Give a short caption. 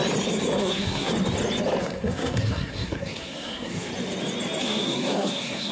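Electric R/C monster trucks racing.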